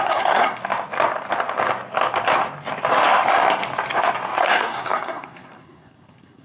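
Rustling and small clicks of a rudraksha bead necklace with metal bead caps and its cardboard price tag being handled, stopping about five and a half seconds in.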